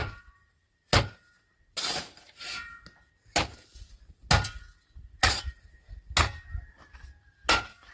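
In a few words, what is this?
hammering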